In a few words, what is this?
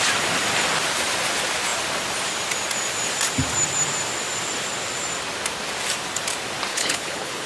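knife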